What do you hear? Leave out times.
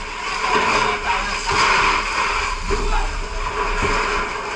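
Steady rush of water spraying from a fire hose, with an engine running underneath.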